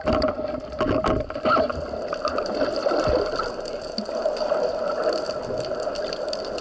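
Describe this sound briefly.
Underwater sound through a camera housing.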